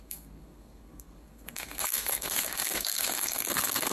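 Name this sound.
plastic wrapper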